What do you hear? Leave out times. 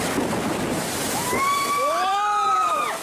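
Water rushing and sloshing steadily along a log flume channel as the boat rides through.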